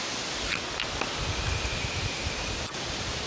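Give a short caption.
Outdoor forest ambience on a handheld camera microphone.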